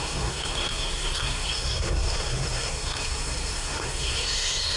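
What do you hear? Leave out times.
Night insects keep up a steady high-pitched chorus.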